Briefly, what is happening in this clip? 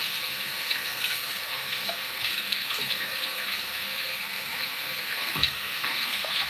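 Bathroom sink tap running steadily into the basin.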